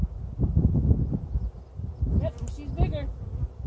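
Honeybees buzzing around an opened hive while a comb frame is lifted out.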